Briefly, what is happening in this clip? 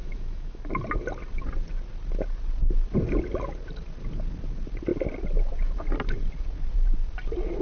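Loud splashing and water rushing over a speargun-mounted camera as it goes from a canoe into the water.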